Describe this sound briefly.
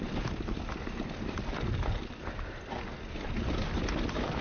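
Scott Spark 950 mountain bike on Maxxis Dissector tyres rolling down a rocky dirt trail, heard from a GoPro on the rider: steady tyre noise on dirt and loose rock, with irregular knocks and rattles as the bike goes over bumps. Wind rumbles on the camera microphone underneath.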